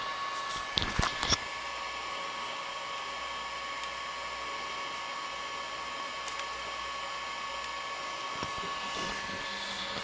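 Ender 5 Pro 3D printer's cooling fans running steadily with a thin steady whine, while the printer sits waiting to start a test print. A few short knocks come about a second in, and a low hum drops out about eight seconds in.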